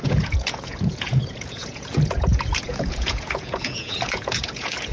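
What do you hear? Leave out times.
Water slapping against a small wooden boat's hull, with uneven gusts of wind on the microphone and scattered knocks and clicks.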